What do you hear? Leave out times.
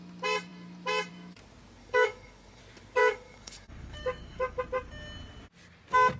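Car horns of several different cars pressed one after another, among them a 2011 Kia Sorento and a 2015 Volkswagen Golf. Mostly short honks in pairs and quick bursts of two to four.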